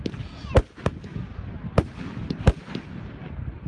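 Aerial firework shells bursting: about six sharp bangs at irregular intervals, the loudest under a second in, with crackle between them.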